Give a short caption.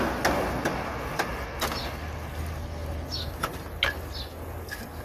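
Hands scraping and brushing sand around a buried PVC pipe joint.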